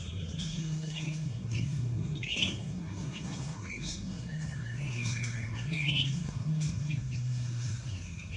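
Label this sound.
bulbul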